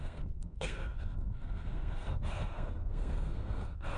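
Wind buffeting the microphone on a moving motorcycle in a snowstorm: a loud, steady low rumble with brief gusty rushes, the strongest about half a second in.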